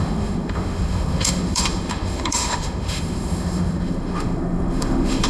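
Irregular light clicks and taps of hands and tools working at the front of a race car engine, over a steady low hum.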